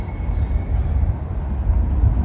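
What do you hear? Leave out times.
Diesel rail maintenance vehicle running on the track a short way off, a steady low rumble.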